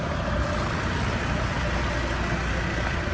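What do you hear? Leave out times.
Vehicle engine idling steadily with a low rumble.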